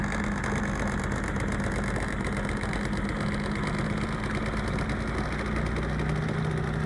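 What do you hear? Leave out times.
Motorboat engine running steadily under a constant hiss.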